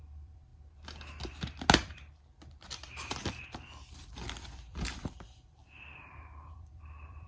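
Black plastic DVD case being handled and opened: a loud sharp click of the case snapping open about one and a half seconds in, then crackly clicks and rustle of plastic as the case and disc are handled.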